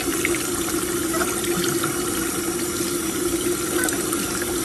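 Bathtub faucet running steadily, its stream pouring onto a capuchin monkey's face and splashing into the filling bathwater, with a low steady hum underneath.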